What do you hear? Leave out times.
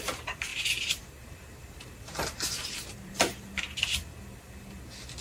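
Tarot cards being drawn off a deck one at a time and laid on a pile on a wooden tabletop.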